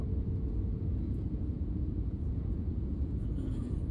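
Steady low rumble of engine and airflow noise inside the cabin of an Airbus A320neo on approach with its flaps extended, with a faint steady hum on top.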